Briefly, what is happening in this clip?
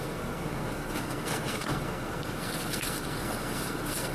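Packing tape and cardboard on a long shipping box being cut and pulled open by hand: scattered short crackling scrapes and rips, in small clusters with quiet gaps between.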